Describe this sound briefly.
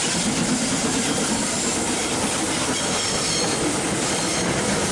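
Ja class steam locomotive Ja 1271 running past with a passenger train.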